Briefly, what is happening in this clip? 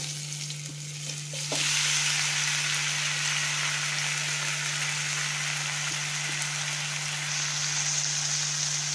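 Marinated anchovies sizzling in hot oil in a non-stick frying pan.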